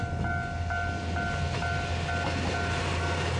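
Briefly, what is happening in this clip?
KiHa 2100 diesel railcar set running in and passing close.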